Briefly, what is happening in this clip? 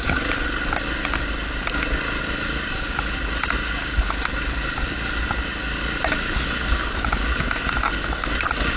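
Dual-sport motorcycle engine running at low, fairly steady revs while the bike crawls over rocky ground.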